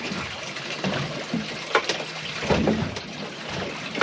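Water slapping against a fibreglass boat hull, with irregular knocks and splashes over a low steady hum.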